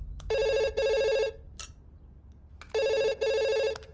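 Phone ringing with a classic telephone-style double ring, twice: each ring is two quick pulses lasting about a second, the second ring coming about two and a half seconds after the first.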